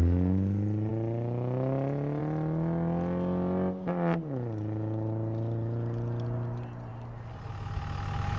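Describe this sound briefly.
Silver Dodge Neon rally car launching from the stage start at full throttle: the engine note climbs and drops several times as it shifts.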